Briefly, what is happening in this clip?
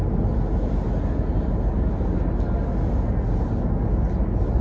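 Room tone: a steady low rumble and hiss of background noise, with a few faint clicks.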